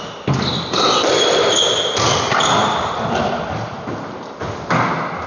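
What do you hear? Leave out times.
Squash rally: a series of sharp smacks of the ball off rackets and court walls, each echoing briefly in the enclosed court, with shoes squeaking on the wooden floor.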